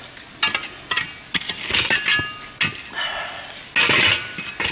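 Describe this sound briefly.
A steel shovel scraping and scooping hot coals and ash, clinking and clanking against a cast-iron camp oven lid and the bricks around the fire in irregular strikes, some with a short metallic ring. The coals are being heaped onto the oven lid to heat it from above.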